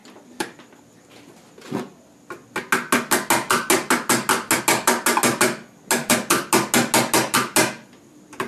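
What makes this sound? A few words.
ratchet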